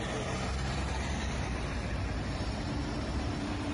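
Road traffic noise: a steady low rumble of passing vehicles, with a faint steady hum joining in the second half.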